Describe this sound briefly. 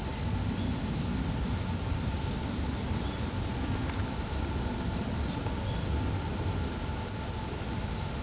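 Thin, very high bird calls in the forest.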